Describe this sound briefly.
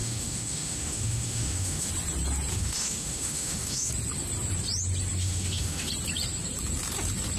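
Small bird calling outdoors.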